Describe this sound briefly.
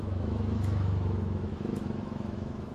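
Motor vehicle engines running in road traffic.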